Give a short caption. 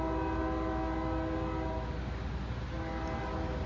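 Locomotive air horn sounding a chord of several notes.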